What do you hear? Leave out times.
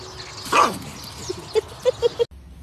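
Dogs barking and yipping.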